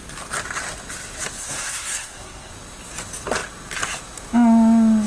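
Sheets of paper rustling and sliding as printed picture sheets are handled and pulled out of a card folder, in irregular short scrapes. Near the end a short hummed "mm" from a woman.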